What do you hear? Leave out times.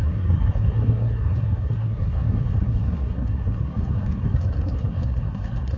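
Car's engine and tyres heard from inside the cabin while driving.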